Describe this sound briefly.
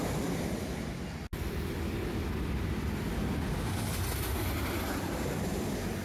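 Busy road traffic: cars, vans and motorbikes passing one after another in a steady, loud rumble that swells as each passes. The sound breaks off abruptly and resumes several times at edits.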